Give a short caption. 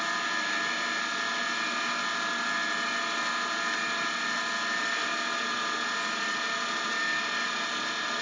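Lincoln Electric Weld-pak 140 HD's wire feed motor and drive rolls running with the gun trigger held, pushing 0.035 flux-core wire through the gun at a wire speed of about 4 to 5: a steady whine.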